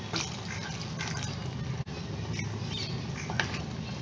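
Water sizzling and bubbling in a hot earthenware pot of vegetable masala just after it was poured in, with a few light knocks of a wooden spatula stirring near the end.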